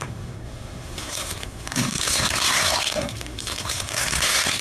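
Foil Pokémon booster pack wrappers crinkling as they are handled, in two spells of about a second each starting about two seconds in.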